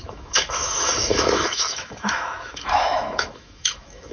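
Close-miked eating: soup being slurped from a bowl and momo dumplings being chewed, with wet mouth clicks and smacks.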